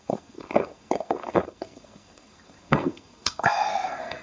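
Close-miked gulps of a drink swallowed from a glass mug: several quick swallows in the first couple of seconds and another about three seconds in. After the last swallow comes a sharp click, then a drawn-out breath out with the voice in it.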